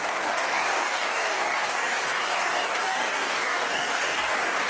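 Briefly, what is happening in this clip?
Large audience applauding steadily, the clapping starting the moment the orchestra's final piece ends.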